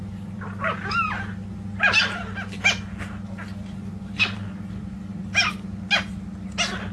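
Chihuahua puppies yipping while they play-fight: about eight short, high yips, the loudest about one and a half seconds in, over a steady low hum.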